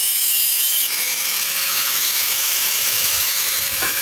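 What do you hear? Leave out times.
Handheld angle grinder cutting into a rusty square steel tube.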